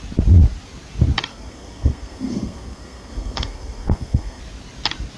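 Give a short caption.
Scattered light clicks and taps of a ballpoint pen and hand on paper during writing.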